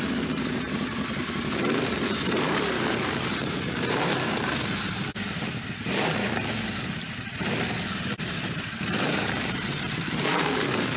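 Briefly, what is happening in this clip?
Triumph Thruxton 1200's parallel-twin engine running through a TEC Raider stainless 2-into-1 exhaust.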